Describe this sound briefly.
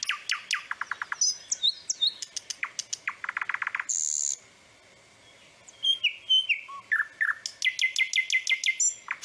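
A nightingale singing.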